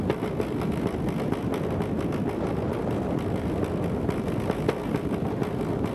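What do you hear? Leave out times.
Wayuu kasha, a rope-laced wooden drum, beaten with two sticks.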